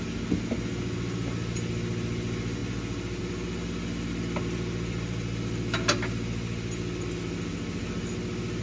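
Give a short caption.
A steady, low mechanical drone, like an engine idling, with a few sharp metallic clinks from tools on the engine.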